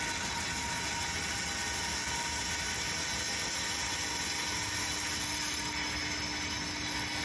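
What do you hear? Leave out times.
Stationary power saw running steadily while its blade cuts through a small hardwood block.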